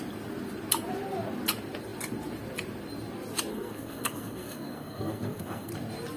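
Man chewing and eating fresh lemon: sharp, irregular mouth clicks and lip smacks, roughly one every half second to second, over a faint steady room hum.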